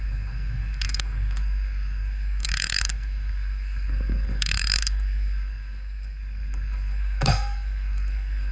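Hinged joints of a Telesin magnetic phone mount ratcheting as they are folded, in three short bursts, the middle and last ones longer. A single sharp click near the end as the mount snaps into the neck holder's base.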